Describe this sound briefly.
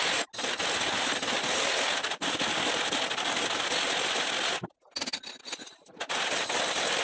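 Corded electric rotary hammer working into a concrete wall: a few short bursts.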